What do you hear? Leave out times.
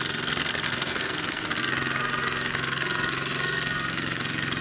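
Single-cylinder diesel engine of a two-wheel walking tractor running steadily under load as it pulls a loaded trailer through a muddy rice field. The engine note changes abruptly a few times.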